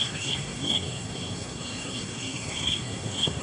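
Insects chirping: short high chirps repeating at uneven intervals, about two a second, over a faint steady high buzz.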